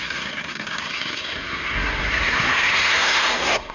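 E-bike hub-motor wheel with a worn, spiked timing-belt tread spinning on ice, making a rapid, loud clattering rattle. It grows louder and stops abruptly just before the end as the sled spins out.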